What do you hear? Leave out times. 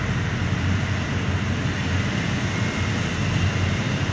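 Steady low rumble of city street traffic, with no distinct events.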